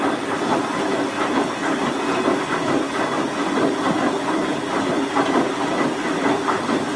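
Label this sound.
washing machine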